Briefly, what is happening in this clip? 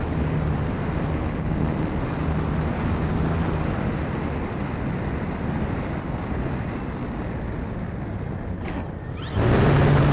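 Wind rushing over the microphone of a camera riding on a Dynam Waco electric RC biplane in flight, with the hum of its electric motor and propeller shifting in pitch as the throttle changes.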